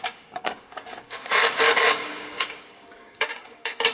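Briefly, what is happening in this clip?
Hands working with tools and wiring: a run of sharp clicks and short scraping rubs.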